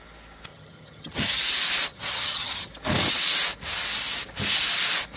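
Windshield wiper blades scraping across a frost-covered windshield, one sweep after another about every three-quarters of a second, starting about a second in.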